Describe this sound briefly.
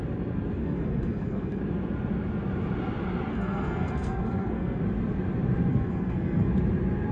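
Alstom RegioCitadis tram running through an underground station: a steady rumble with a constant high electrical whine. After a cut, a tram's interior rumble on the move through a tunnel, with a fainter motor whine that rises and falls in pitch.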